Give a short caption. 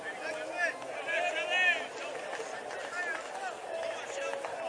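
Ballpark crowd ambience: scattered voices of fans talking and calling out in the stands.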